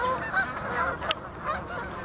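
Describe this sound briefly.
A large flock of Canada geese honking, many calls overlapping into a continuous chorus.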